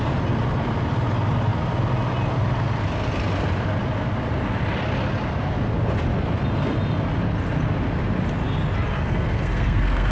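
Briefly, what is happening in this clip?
Busy road traffic, engines running steadily.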